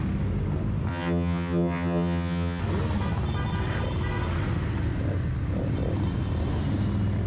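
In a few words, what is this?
motorcycle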